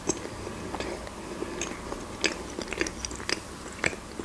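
A person chewing a soft pâté sandwich on black bread: many small, irregular mouth clicks and smacks.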